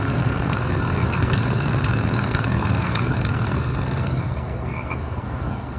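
Night ambience on a film soundtrack: a small animal's short high-pitched chirp repeating evenly about twice a second over a low steady hum. Both cut off together about five and a half seconds in.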